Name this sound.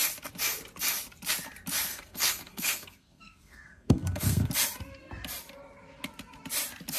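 spray bottle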